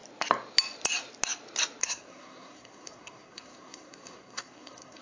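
A metal spoon stirring a wet dill-and-garlic marinade in a bowl, clicking and scraping against the sides: a quick run of about eight strokes in the first two seconds, then a few faint taps.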